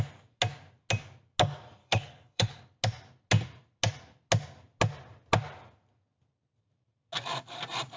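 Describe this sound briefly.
Hatchet striking wood in a steady rhythm.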